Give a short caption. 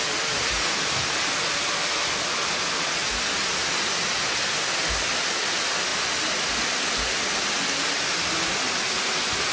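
Waterfall pouring down a rock face into a pool: a steady, even rush of falling water.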